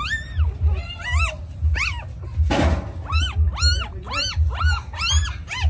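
Newborn puppies crying: short, high, arching squeals repeated about twice a second. About two and a half seconds in there is a brief hissing burst of noise, and a low rhythmic thudding runs underneath.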